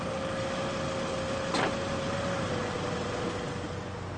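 Steady hum inside a parked car's cabin, with one sharp click a little over one and a half seconds in as the car door's latch is opened.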